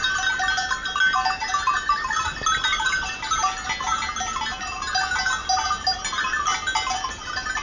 Flumet, France - Goats and bells
Powerful white noise of the Arrondine river, walking with the friendly goats and their bells.
8 June 2017